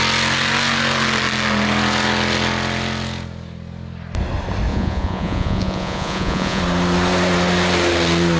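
Off-road race vehicle engines running hard, a steady engine note with noise from the vehicle in motion. The sound dulls and drops about three and a half seconds in, then a second loud engine sound starts suddenly and its pitch steps up near the end.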